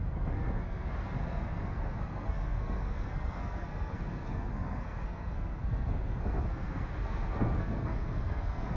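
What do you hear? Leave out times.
Steady outdoor noise: wind on the microphone over a low hum of vehicles or traffic, with faint indistinct voices at times.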